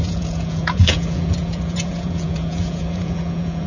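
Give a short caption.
Small clicks and taps of metal and plastic repair tools against a phone's glass back and frame as it is worked open, over a steady low hum.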